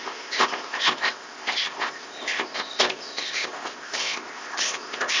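Hand socket ratchet clicking in short, irregular strokes as a bolt is turned in the truck's engine bay.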